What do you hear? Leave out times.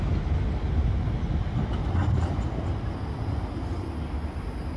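Brussels trams running on their rails.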